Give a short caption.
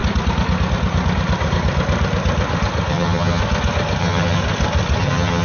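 Single-cylinder diesel engine of a công nông three-wheeled farm dump truck chugging as it drives, with a rapid, even beat.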